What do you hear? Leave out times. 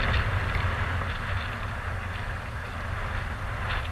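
Wind buffeting a kayak-mounted action camera's microphone, a steady low rumble, over choppy water splashing against the kayak's hull.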